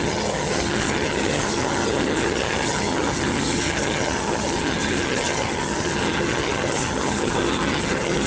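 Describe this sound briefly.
Container flatcars of a freight train rolling past close by: steady noise of steel wheels on the rails, with repeated clicks as the wheelsets pass over the track.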